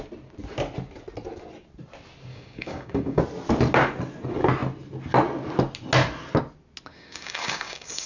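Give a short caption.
Cardboard packaging and plastic wrapping rustling and crinkling as a folded wooden studio easel is lifted out of its box. Irregular sharp knocks of the wooden frame against the box come through.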